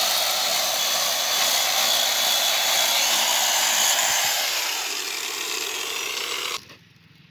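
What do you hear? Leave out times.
Corded electric chainsaw cutting through a log, its whine sagging and recovering in pitch as the chain bites into the wood.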